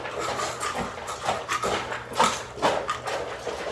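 House cats eating wet cat food from small tins, with irregular wet chewing and licking smacks.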